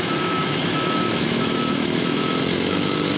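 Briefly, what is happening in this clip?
Crawler bulldozer's diesel engine running steadily.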